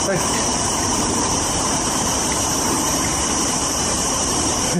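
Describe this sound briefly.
Steady high-pitched insect chorus.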